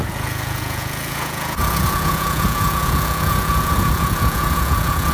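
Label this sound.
motorcycle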